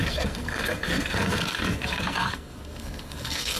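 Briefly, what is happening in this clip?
Concrete roof tiles being worked loose and lifted: scraping and clinking of tile on tile.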